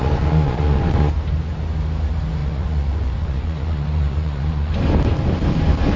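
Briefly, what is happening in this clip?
Pontoon boat's motor running steadily under way, a steady hum with wind rushing over the microphone.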